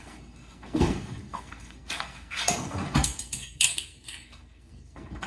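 Someone rummaging in an open refrigerator: two dull thuds, about a second in and about three seconds in, with clicks and rustling between them.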